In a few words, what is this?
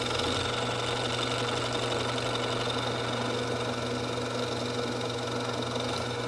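drill press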